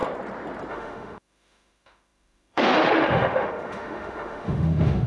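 A loud bang rings out with a long fading tail and is cut off abruptly; after a moment of dead silence a second loud bang hits about two and a half seconds in and dies away slowly.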